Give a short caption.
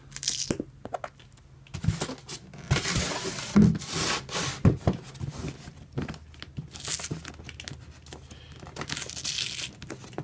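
Packing tape being peeled off a plastic container in several long rasping rips, with clicks and knocks of handling between them.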